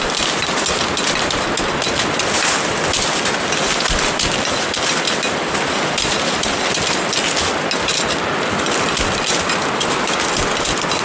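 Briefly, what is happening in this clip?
Machete cutting through bamboo stems and brush, with dry fallen bamboo leaves and twigs crunching and snapping underfoot.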